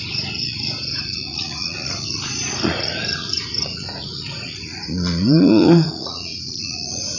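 Steady chorus of insects, a pulsing high trill, with a few brief bird chirps. About five seconds in, a louder short pitched sound, rising and falling, like a voice.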